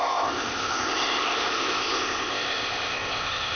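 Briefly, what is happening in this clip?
Amtrak P42DC diesel locomotive's Nathan K5LA five-chime air horn sounding a string of long and short blasts, the grade-crossing warning, as the train passes at speed.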